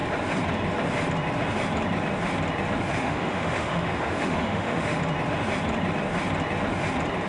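Machinery running steadily with a faint regular clatter about twice a second, fading out near the end.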